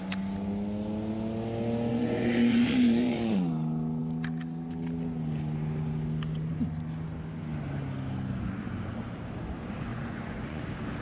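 A motor vehicle driving past, its engine note rising slightly and then dropping sharply in pitch about three and a half seconds in as it goes by, then carrying on lower and fading.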